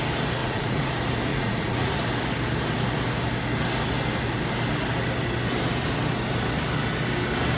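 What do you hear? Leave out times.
Steady drone and hiss of the running wiped-film short-path distillation system's machinery, with faint steady high-pitched whines over a low hum.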